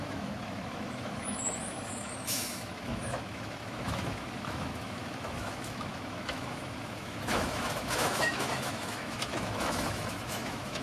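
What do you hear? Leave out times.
Autocar garbage truck with a Heil Multitask side-loader body idling while its automated arm lifts and tips a wheeled cart into the hopper.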